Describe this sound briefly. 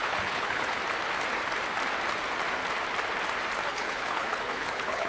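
Crowd applauding with many hands clapping, slowly dying down.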